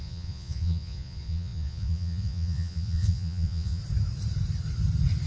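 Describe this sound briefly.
Outdoor ambience: a steady, thin, high insect drone over a low rumble of wind on the microphone, with a few faint clicks.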